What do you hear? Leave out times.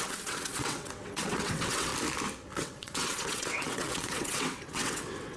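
Clear plastic bags holding styrene model-kit sprues and rubber wheels crinkling as they are handled and packed into a cardboard box, with a few sharp knocks.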